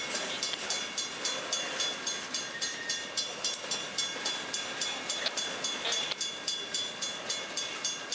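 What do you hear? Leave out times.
Freight boxcars rolling past a road grade crossing, wheels running on the rails.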